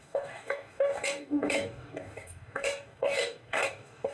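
Metal spoon scraping and clinking against a stainless steel plate and bowl while scooping spice powder, a series of irregular short clinks and scrapes, some with a brief metallic ring.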